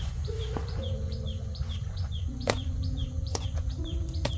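A bird chirping over and over, short falling high notes about three a second, with a few sharp snaps as cauliflower stalks are cut.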